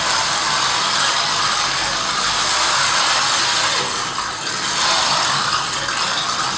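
Stream-sound drum (шум струмка), a closed frame drum with small beads inside, tilted so the beads roll across the head in a continuous rattling hiss imitating a running brook. The rush eases briefly about four and a half seconds in, then swells again.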